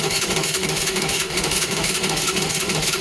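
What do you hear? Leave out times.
Radial insertion machine running, inserting taped LEDs into a circuit board one after another: a fast, even mechanical clatter over a steady hum.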